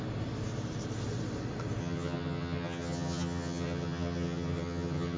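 A steady low hum under a faint hiss, with light rubbing and a soft click about three and a half seconds in as a smartphone is handled.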